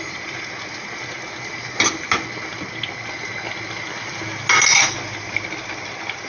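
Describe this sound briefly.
A metal spoon stirring mung beans in a stainless steel pot, clinking and scraping against the pot's sides and rim in a series of sharp, separate knocks.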